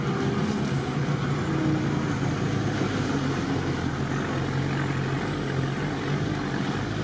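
Off-road 4x4's engine running steadily as it drives slowly through muddy water, heard from inside the cab, with a hiss of tyres through the water and mud.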